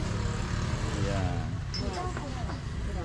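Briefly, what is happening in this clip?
A few people talking off-mic in short snatches over a steady low rumble.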